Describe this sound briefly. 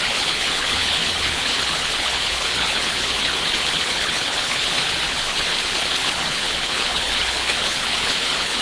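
Steady rain falling, an even hiss that does not let up, with a faint low rumble at times.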